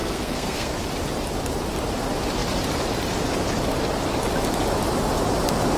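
Dense, rain-like hiss with faint crackle, slowly growing louder: artificial sound passed through a living tree by a contact speaker and picked up by a contact microphone on the tree.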